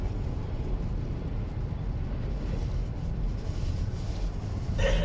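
Steady low rumble of a car driving on a highway, heard inside the cabin: engine and tyre noise, with a brief louder noise near the end.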